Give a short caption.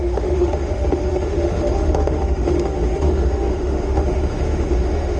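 Ural sidecar motorcycle's flat-twin engine running steadily under way.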